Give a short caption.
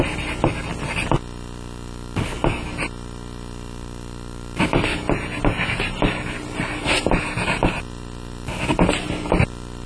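Pen writing on paper: runs of scratchy strokes with sharp ticks. There are five runs of writing.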